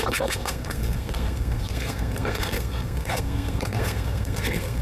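Hands kneading and pulling sticky homemade glue-and-borax glitter slime on a paper plate: a run of small sticky clicks and pops, densest in the first second, then scattered.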